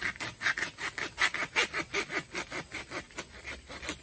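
Hand saw cutting through a large bamboo culm, quick back-and-forth rasping strokes at about five a second that stop just before the end. The upper culm's fibre is softer and easier to cut.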